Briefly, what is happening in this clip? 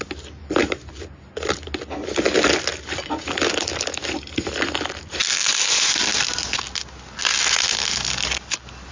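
Slime and soft clay squeezed, pressed and torn apart by hand, giving irregular crackling, crunching and tearing sounds in a run of short bursts with brief pauses.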